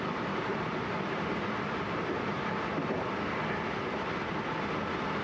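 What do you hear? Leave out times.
Steady running noise inside a JR West 223 series 1000 electric multiple unit's motor car, from wheels on rail and traction equipment on the move.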